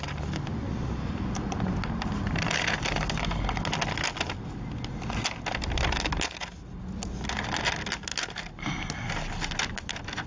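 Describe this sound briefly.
Stickers being peeled off a clear plastic backing sheet and pressed onto paper: crinkling and crackling of the plastic sheet, paper rustling and many small clicks, coming in uneven bursts.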